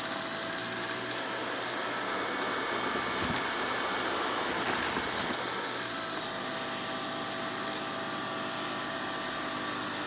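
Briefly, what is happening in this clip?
Upright vacuum cleaners running on carpet.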